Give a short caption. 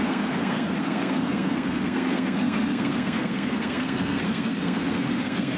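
Intermodal freight train's pocket wagons rolling past with a steady rumble and a thin, steady high squeal. The train is under heavy braking.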